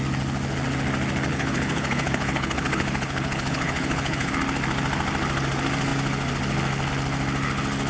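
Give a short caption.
Robinson R44 helicopter's piston engine and rotor running steadily, from turning on the ground to a low hover-taxi.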